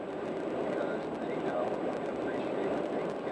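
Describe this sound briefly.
Steady road noise inside a car cruising on a freeway: tyre and engine noise heard through the cabin.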